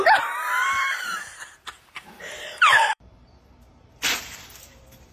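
A dog giving loud, high-pitched screaming yowls in protest at being petted: one long cry that wavers in pitch, then a short one falling in pitch about two and a half seconds in. A brief noisy burst follows near the end.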